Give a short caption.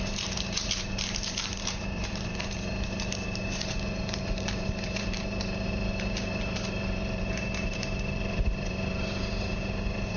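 A loud steady mechanical hum with several constant tones, its source unseen.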